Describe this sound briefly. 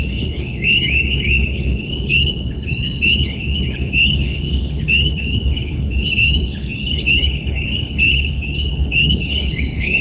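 Woodland dawn chorus.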